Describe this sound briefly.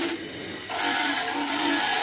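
Bench grinder's spinning wire wheel scrubbing paint off a steel motorcycle fuel tank, a steady loud grinding with a humming motor note.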